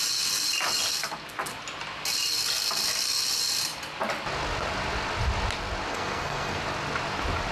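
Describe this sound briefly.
Manual chain hoist being hauled by its hand chain to lift a heavy timber boat frame.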